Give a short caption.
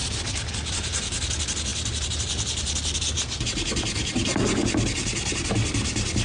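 Hand sanding a small sheet-metal toy train part.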